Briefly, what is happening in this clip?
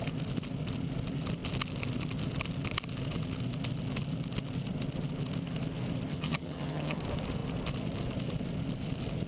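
Steady rush of wind and road noise on a camera riding along on a moving road bicycle, with car traffic going by in the lanes alongside.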